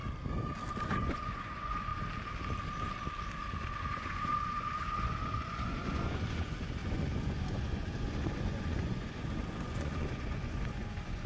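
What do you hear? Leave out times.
Electric skateboard rolling over a gravel trail: a dense low rumble of the wheels on gravel with wind on the microphone.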